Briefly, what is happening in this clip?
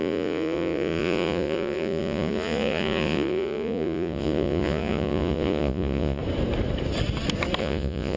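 Kawasaki KX85 two-stroke single-cylinder engine revving up and dropping back again and again under hard riding, its pitch rising and falling, with wind rushing over a helmet-mounted camera.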